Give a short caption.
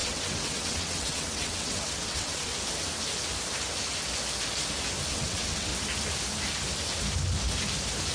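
Steady rain falling in a thunderstorm.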